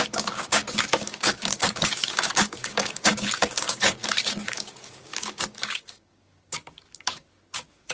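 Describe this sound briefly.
Hands squishing and kneading slime.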